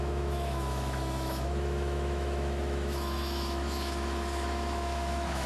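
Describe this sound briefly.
Case Construction King backhoe loader's diesel engine running steadily while the backhoe bucket digs.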